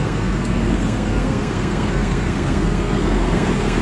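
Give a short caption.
Steady low background rumble, like distant road traffic.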